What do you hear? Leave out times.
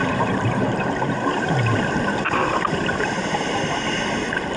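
Underwater sound through a GoPro's waterproof housing.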